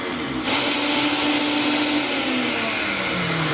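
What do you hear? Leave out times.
Electric blender running, blending avocado and cocoa powder.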